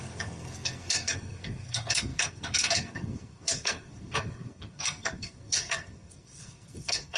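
Hand tools clicking and clinking on metal: irregular sharp clicks, often in pairs, thinning out near the end.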